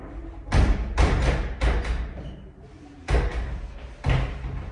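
A run of sharp knocks and thuds in uneven clusters, several close together in the first two seconds, then single ones a second or so apart.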